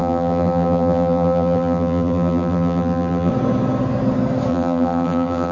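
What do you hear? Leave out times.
Steady mechanical hum made up of several constant tones, like a running shop fan or machine.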